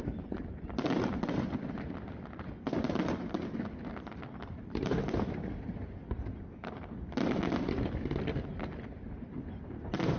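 Aerial fireworks shells bursting in an irregular series of booms, some in quick clusters, each trailing off into crackle and echo. Near the end the booms give way to a steady crackling hiss.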